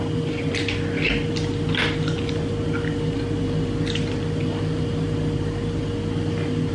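Plastic water bottle handled and its screw cap twisted open: a few small crackles and clicks in the first two seconds and another about four seconds in, over a steady low hum.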